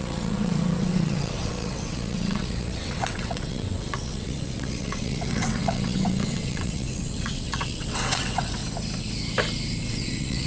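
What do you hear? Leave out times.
Honda Supra 125's single-cylinder four-stroke engine turned over slowly with the kick-starter, in several strokes, to make the stator's output wire spark against the frame as a test of the missing ignition. A few sharp clicks come in between the strokes.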